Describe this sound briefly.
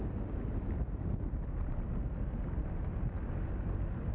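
Motorcycle engine running with a steady low note, under wind noise on the microphone.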